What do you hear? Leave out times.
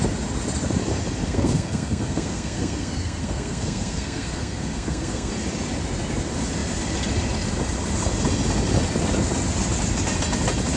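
A long train of empty steel coal hopper cars rolling past, a steady rumble and rattle with scattered clacks as the wheels cross the rail joints.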